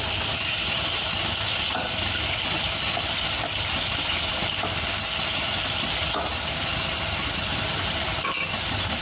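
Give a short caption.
Pieces of climbing perch sizzling steadily in hot oil in a wok, being fried firm, with a spatula scraping and clicking against the pan a few times as the fish are turned.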